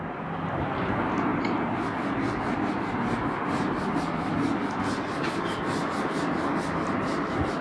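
Chalkboard duster wiped back and forth over a chalkboard, erasing chalk writing: a steady scrubbing hiss in quick strokes, about four a second.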